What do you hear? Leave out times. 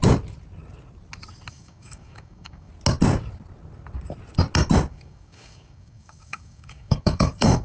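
Hammer striking a steel pin punch held on the screws of a Hinson aftermarket clutch basket, in short bursts of sharp metallic taps.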